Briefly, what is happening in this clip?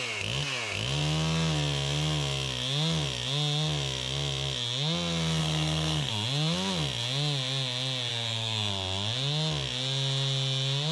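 Two-stroke gas chainsaw bucking an old cherry log. The engine revs up and down over and over.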